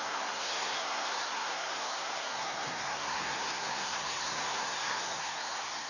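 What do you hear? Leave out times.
Steady rushing noise of riding fast on a wet road in the rain: air rushing past the microphone mixed with tyres hissing on wet pavement.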